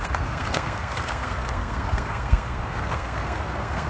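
Steady rush of a flowing, rippling river, with low wind rumble on the microphone and one brief low bump about two and a half seconds in.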